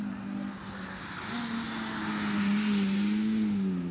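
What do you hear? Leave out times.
Rally car engines. First a fainter car engine.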